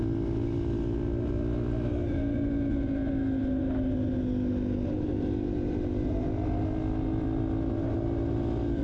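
Yamaha TTR230 dirt bike's single-cylinder four-stroke engine running at a nearly steady speed with small rises and dips in pitch.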